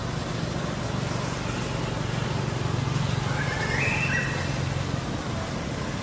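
Steady low hum, with one short high-pitched call rising in steps about three and a half seconds in.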